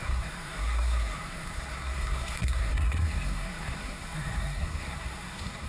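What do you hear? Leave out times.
Wind buffeting a helmet-mounted camera's microphone in uneven gusts as a downhill mountain bike rolls along a paved road, with a few sharp clicks and knocks from the bike.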